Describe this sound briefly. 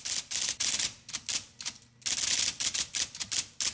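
Typewriter keys clacking rapidly in long runs, with brief pauses between lines, timed to text typing out on screen.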